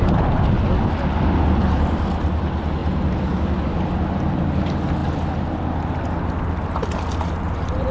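Steady low hum with an even rushing noise of wind and water on a small fishing boat.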